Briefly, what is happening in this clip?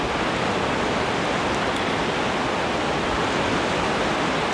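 Steady rushing of the Salmon River's water, an even unbroken noise.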